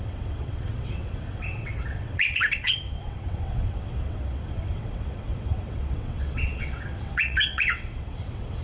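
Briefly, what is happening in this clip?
Merbah lekir bulbul calling as a trapping lure.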